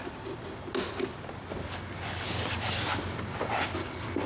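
Hand-fitting of plastic dash and glove-box parts in a car interior: a sharp click about a second in, a smaller one just after it, then rubbing and scraping of plastic, and a knock near the end.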